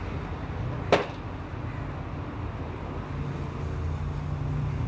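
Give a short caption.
Steady low rumble of vehicle or road noise.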